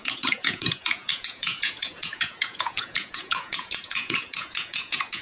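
Metal spoon beating raw egg in a glass bowl, clinking quickly and evenly against the glass at about six or seven strokes a second.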